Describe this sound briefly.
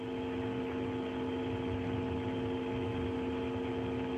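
Steady mechanical hum with a constant hiss, a few pitched tones held without change, from machinery at the Soyuz launch pad in the last minute of the countdown.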